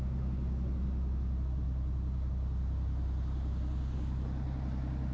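Sportfishing boat's engine running steadily underway at cruising speed, a low constant hum, over the rush of the churning wake.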